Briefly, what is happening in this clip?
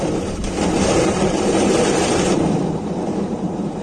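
Automatic car wash heard from inside the car: the rotating brushes scrub and slap against the body and windows with a steady rumble and clatter.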